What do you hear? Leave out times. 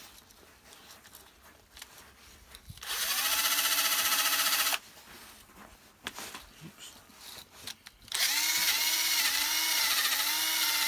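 Cordless drill spinning a wire wheel brush against a rusty brake caliper carrier, scrubbing off rust and dirt. It runs in four bursts with short pauses between, a steady whine whose pitch wavers in the last burst.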